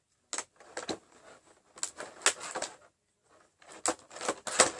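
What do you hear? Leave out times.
Lipstick tubes and caps being handled.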